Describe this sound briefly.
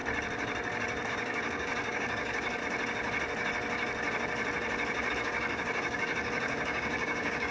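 Abene milling machine spindle running with a spiral end mill cutting the side of a cast iron straight-edge casting: a steady machining drone with a strong low hum.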